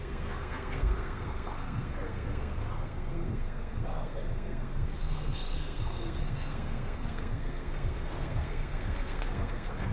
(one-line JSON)
{"title": "Dazhi St., Zhongshan Dist. - walking in the Street", "date": "2014-03-15 18:11:00", "description": "walking in the Street, Traffic Sound\nBinaural recordings", "latitude": "25.08", "longitude": "121.55", "timezone": "Asia/Taipei"}